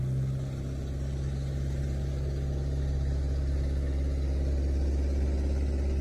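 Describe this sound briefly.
Boat engine running steadily at low speed.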